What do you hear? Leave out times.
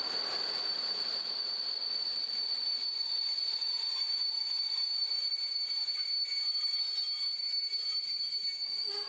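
An EP09 electric locomotive-hauled passenger train passing at close range, its coaches rolling by with a steady high-pitched squeal from the running gear over the rolling noise.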